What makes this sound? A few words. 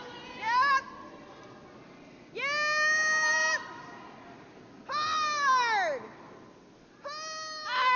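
curlers shouting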